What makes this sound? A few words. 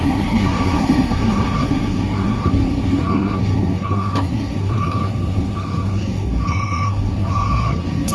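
reversing alarm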